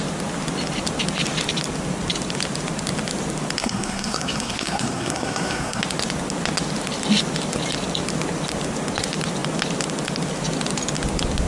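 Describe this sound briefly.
Wood fire crackling and popping in a small twig stove, with scattered sharp snaps.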